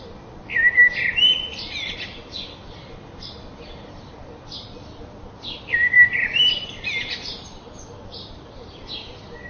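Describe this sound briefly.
Songbirds singing.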